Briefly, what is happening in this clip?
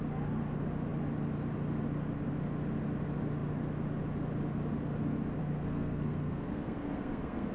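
Inside an R160A subway car.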